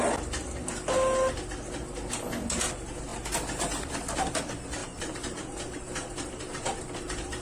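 Brother DCP-T420W ink-tank printer working through a print job. Two short, steady motor tones come near the start, and a run of clicks and light knocks from the paper feed and print-head mechanism continues throughout, the loudest click a little after two and a half seconds in.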